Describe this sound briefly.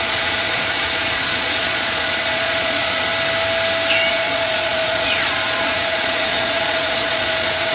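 Wet/dry shop vacuum running steadily with a constant whine, pulling the wrap film down onto the steering wheel by suction.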